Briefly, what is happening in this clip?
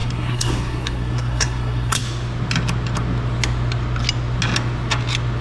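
Irregular light metal clicks and scrapes of a flathead screwdriver prying at a snap ring in a final drive brake piston bore, over a steady low hum.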